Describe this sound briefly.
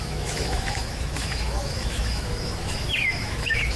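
Small birds chirping in quick repeated calls over a steady high whine and a low rumble.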